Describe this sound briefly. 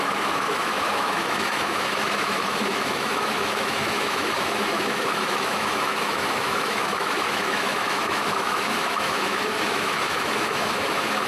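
Steady rush of running water in an indoor saltwater fishing pond.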